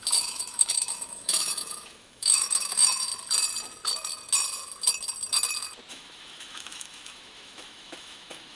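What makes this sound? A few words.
glass jars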